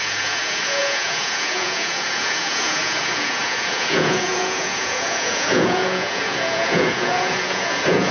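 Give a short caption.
LNER Q6 0-8-0 steam locomotive starting a train: steam hissing.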